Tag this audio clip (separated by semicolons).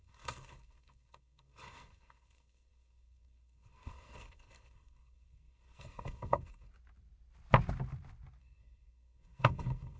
field-recording; impact; pallet; wood